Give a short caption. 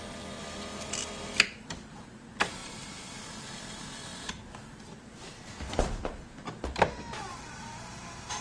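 Electric seat-adjust motors of a Ford 10-way power bucket seat, wired directly to 12-volt power, running in two spells.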